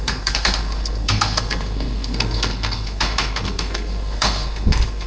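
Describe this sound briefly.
Typing on a computer keyboard: short runs of key clicks with pauses between them and a few louder single key presses, over a steady low hum.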